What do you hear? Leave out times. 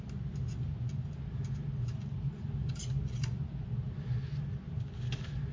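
Weller soldering gun held on an XT90 connector terminal while a battery wire is soldered, with a steady low hum throughout and scattered small clicks and ticks from handling the wire and connector.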